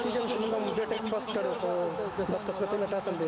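A man's voice speaking into a handheld microphone, giving his answer in speech that the recogniser did not write down.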